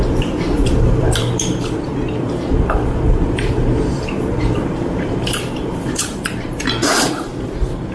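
Eating by hand: chewing and mouth smacks, with fingers squishing rice and mutton curry on glass plates and giving many small scattered clicks, over a faint steady low hum.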